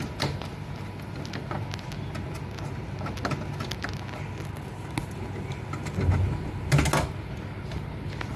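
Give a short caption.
Scattered small clicks and taps of a screwdriver and a cable being worked into the terminals of a three-phase rotary cam switch on an electrical control panel door.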